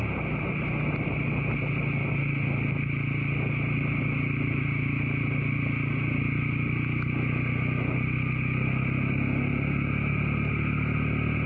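Motorcycle engine running at a steady speed while riding, under a constant rush of wind and road noise.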